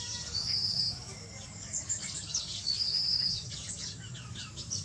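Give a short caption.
Mixed birdsong from several birds: many short chirps.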